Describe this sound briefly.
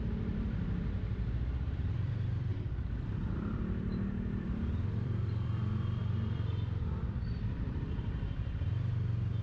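Rusi Cyclone 400S motorcycle being ridden, its engine running under road and traffic noise.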